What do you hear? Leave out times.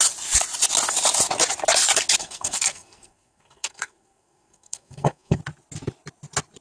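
Plastic case of a Toshiba laptop battery pack being pried open with a knife.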